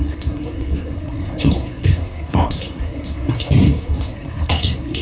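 Rain dripping in scattered, irregular drops, with a few louder thuds in the middle, the loudest a little under four seconds in.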